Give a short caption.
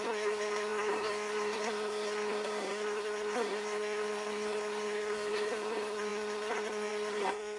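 Transfer pump whining steadily as hydraulic fluid is offloaded from a tanker trailer, with a few short clicks and knocks along the way.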